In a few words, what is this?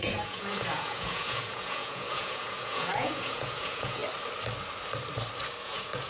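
hand blender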